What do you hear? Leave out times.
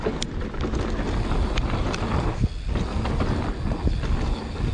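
Mountain bike riding fast down a dirt trail: steady tyre noise on the dirt and wind buffeting the microphone, with scattered sharp clicks and rattles from the bike over bumps.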